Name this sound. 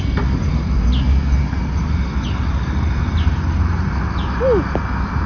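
bird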